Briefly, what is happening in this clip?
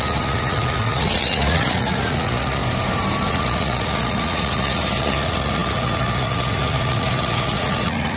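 Heavy diesel engine of a Caterpillar D8R crawler bulldozer running close by, with a steady high whine over its low drone.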